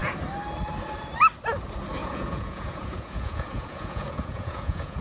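A sled dog lets out a long whine, then two sharp yelps about a second in. Beneath them runs the steady low rumble of the dog sled moving over snow.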